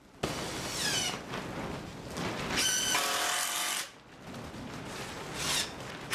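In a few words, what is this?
power drill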